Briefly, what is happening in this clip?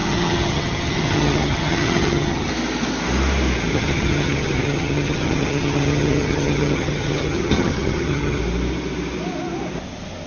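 A vehicle engine running while driving, with a deep steady rumble and a few brief knocks.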